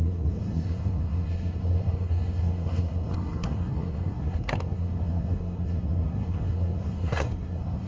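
Steady low hum of supermarket ambience, with a few sharp clicks and plastic crinkles as packaged meat is handled. The two loudest clicks come about halfway through and about three-quarters of the way through.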